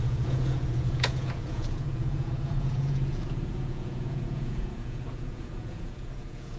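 A steady low rumble that eases off somewhat in the second half, with one sharp click about one and a half seconds in.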